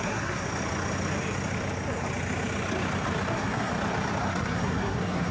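Vehicle engine running steadily, with one sharp click about three seconds in.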